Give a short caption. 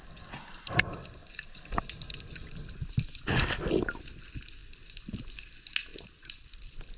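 Underwater sound through an action camera's housing during a freedive: a steady watery wash with scattered clicks and taps.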